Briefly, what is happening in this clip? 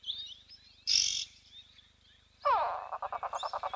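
Many small birds chirping and twittering together throughout.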